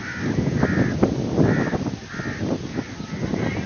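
A crow cawing repeatedly, about six short caws at a steady pace, over low background noise.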